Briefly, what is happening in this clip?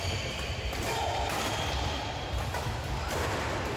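Badminton play in a large indoor hall: sharp racket hits on the shuttlecock and players' feet thudding on the court.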